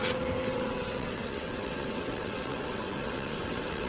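Steady hum and hiss of running plant machinery. A short knock about a third of a second in as a heavy cardboard-boxed engine part is set down on a platform scale.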